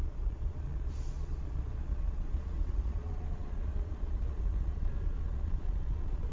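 Semi truck's diesel engine running with a steady low rumble, heard inside the cab as the truck creeps forward. A short hiss of air from the truck's brakes comes about half a second in.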